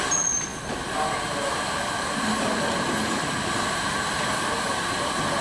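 Sausage co-extrusion line machinery running: a loud, steady mechanical din with constant high whining tones over it.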